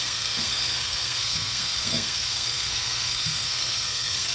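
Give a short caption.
Electric motors and plastic gear trains of a motorized Lego Technic excavator whirring as it drives its tracks, turns and moves its arm, with faint gear clicks.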